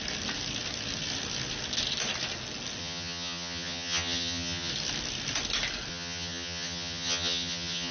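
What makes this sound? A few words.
bicycle drivetrain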